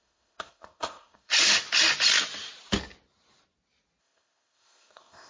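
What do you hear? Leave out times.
DeWalt cordless impact driver running screws in to fasten a backpack blower's fuel tank and bracket to its frame. Three runs.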